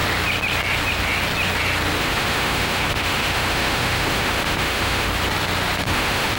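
Steady hiss and low hum of an old film soundtrack, with scattered faint clicks and one sharp click about six seconds in. A few faint high chirps are heard about half a second to one and a half seconds in.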